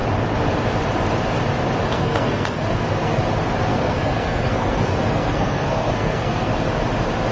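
Steady background rumble and hiss, with a few faint clicks about two to three seconds in.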